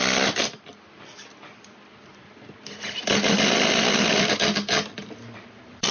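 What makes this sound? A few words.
cordless drill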